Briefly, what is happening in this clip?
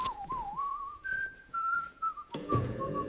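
A man whistling a wandering tune while working, with tools and parts clattering and knocking now and then.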